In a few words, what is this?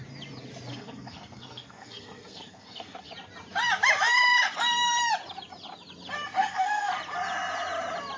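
rooster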